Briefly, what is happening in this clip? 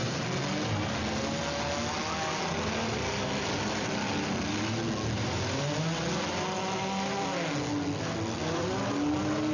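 Several demolition derby compact cars' engines revving hard and dropping back, overlapping one another without a break as the cars push and ram each other in the mud.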